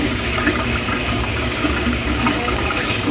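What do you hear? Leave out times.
Kitchen tap running steadily into a stainless steel sink, with small splashes.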